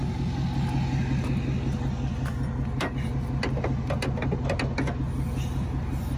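Steady low rumble of an idling engine. Several sharp clicks and knocks come between about two and a half and four and a half seconds in, as a car's hood is released and lifted.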